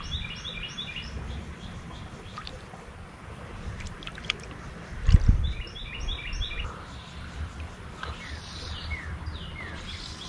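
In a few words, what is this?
bird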